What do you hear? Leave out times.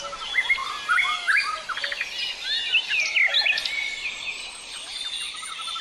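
Several songbirds chirping and singing, with overlapping trills and rapid runs of repeated high notes.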